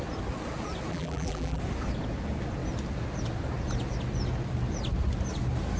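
Birds chirping: many short, high, falling chirps, several a second, over a steady low rumble.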